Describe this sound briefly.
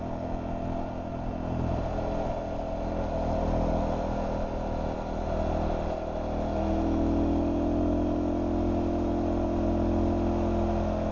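Motorcycle engine running while riding along a road.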